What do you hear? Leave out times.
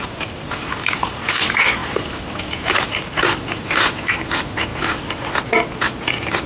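A person eating pork curry and rice by hand: wet chewing and lip smacks with many short, irregular clicks.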